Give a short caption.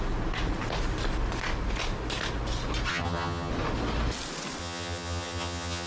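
Charcoal grill with meat going on.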